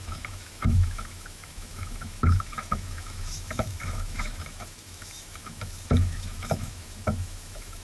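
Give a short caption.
Irregular knocks and thumps on a fishing kayak's hull, with small clicks in between and a low rumble of water and wind underneath.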